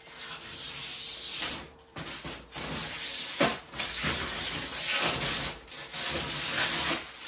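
Rustling and scraping of a plexiglass panel being handled and fitted into a metal cabinet frame, with a sharp knock about three and a half seconds in.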